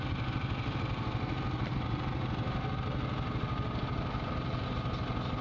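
A small engine running steadily at an even speed, a continuous drone with no change in pitch.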